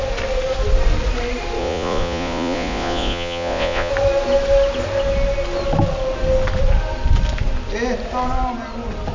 Cerezales del Condado, León, España - Taller MT Trabajadores cantando
En la obra de las nuevas instalaciones, los operarios cantando y escuchando la radio mientras trabajan
León, Spain, 13 June 2015, 11:17